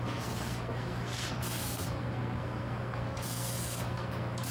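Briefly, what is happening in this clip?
Hand-held water spray bottle misting hair in several short hissing spritzes.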